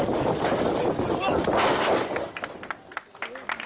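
Spectators shouting and cheering, loud and distorted on the microphone, for about the first two seconds. Then it falls away, leaving scattered knocks and thumps.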